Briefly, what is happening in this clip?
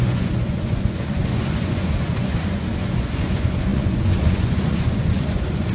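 Heavy rain beating on a car's roof and windshield, heard from inside the moving car, over a deep steady rumble of the car on the flooded road.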